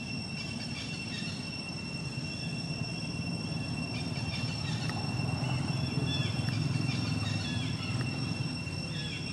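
Outdoor ambience dominated by a steady, high-pitched insect drone held on two even tones, with faint, scattered short chirps over it and a low background hum.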